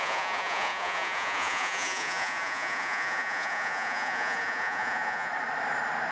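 East Midlands Trains HST passing through the station at speed, a steady, even noise of wheels and rushing air.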